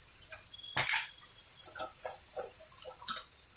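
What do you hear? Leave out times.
Scattered light metallic clicks and taps of hand tools and parts during the strip-down of a Yamaha Jupiter 135 motorcycle engine.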